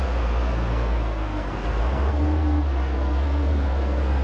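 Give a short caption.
Kawasaki SX-R 1500 stand-up jet ski running at speed: a steady low engine drone with the rush of hull spray and wind over it.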